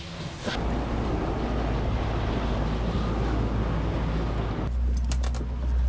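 Hose nozzle spraying water onto a boat deck over the steady low hum of the boat's engine running under way. The spray stops about four and a half seconds in, leaving the engine hum and a few light clicks.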